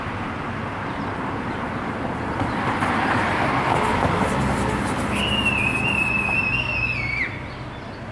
Tel Aviv-Yafo, Israel - Main street around 12pm
Street, Car pass, Murmur, Birds
25 March 2016, ~12:00